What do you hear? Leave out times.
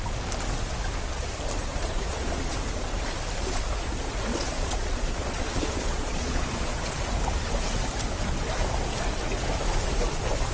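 Steady underwater hiss and churn of a swimming pool heard through a submerged camera, with a front-crawl swimmer's arm strokes and kicks stirring the water.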